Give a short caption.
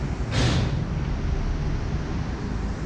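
Street traffic: motor vehicles running and passing, with a heavy low rumble and engine tones that swell and fade. There is one sharp click late on.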